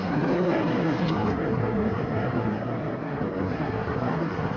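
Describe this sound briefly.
Kawasaki KLX125's single-cylinder four-stroke engine running as the bike rides downhill, with wind rushing over a helmet-mounted microphone.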